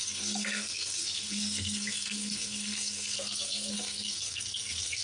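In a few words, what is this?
simmering rice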